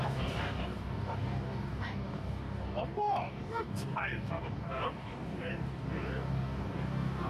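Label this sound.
boat engine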